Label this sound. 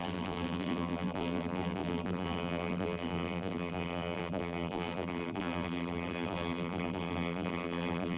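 train wheels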